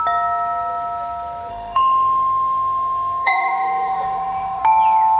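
Quartz crystal harp tuned in F to 432 Hz, its frosted quartz tubes struck one after another with a felt mallet: four soft strikes about a second and a half apart. Each gives a pure, bell-like tone that rings on with a slight pulsing, and the notes overlap.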